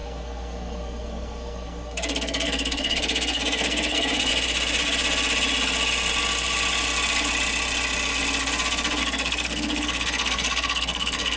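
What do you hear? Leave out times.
Nova DVR 3000 wood lathe running with a steady hum.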